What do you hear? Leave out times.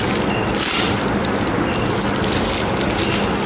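Thin plastic bag crinkling as it is handled, in a few short crackles.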